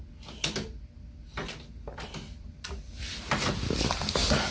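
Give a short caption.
Irregular clicks, taps and knocks of a hard-plastic, 3D-printed door-opener foot pedal and its hinged arms as they are handled and moved.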